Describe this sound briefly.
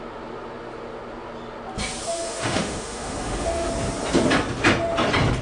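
Hankyu 6300 series train's passenger doors closing, heard from inside the car.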